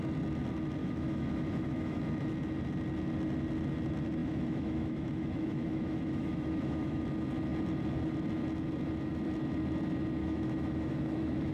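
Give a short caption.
Cabin noise of a Boeing 737 in its climb after takeoff, its jet engines running at climb power: an even, steady low rumble with a constant hum and a faint high whine.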